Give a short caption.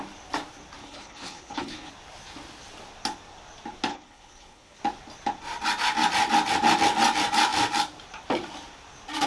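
Hand saw cutting wood.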